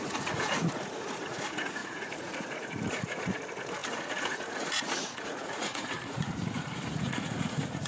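A child's bicycle rolling along an asphalt path: a steady rush of tyre and wind noise with scattered light clicks and rattles, and a sharper click about halfway through and again near the end.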